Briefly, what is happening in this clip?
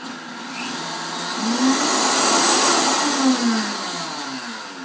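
Countertop blender puréeing a thick cauliflower and roasted red pepper dip.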